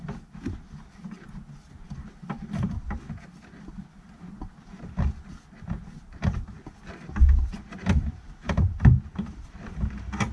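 Hand work inside a car boot's side trim, undoing the large plastic finger nut that holds the rear light cluster: irregular small clicks, rubs and knocks of plastic. A few duller, louder thumps come in the second half.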